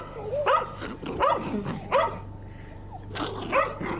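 A dog barking in short, sharp barks: four about three-quarters of a second apart, a pause, then two more near the end.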